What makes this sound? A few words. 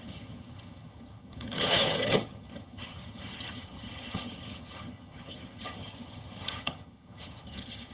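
handbag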